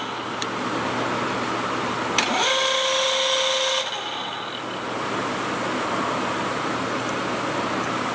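Stanko engine lathe running with a steady hum. About two and a half seconds in, a motor whine rises in pitch, holds one steady high tone for about a second and a half, then cuts off, as the carriage's feed/traverse lever is worked.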